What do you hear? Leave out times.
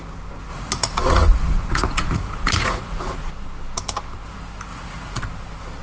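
Computer keyboard being typed on in irregular short runs of key clicks.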